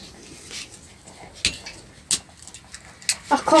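A few sharp, separate clicks from fingers tapping and handling a smartphone, about 1.3, 2.1 and 3.1 seconds in, with little else between them.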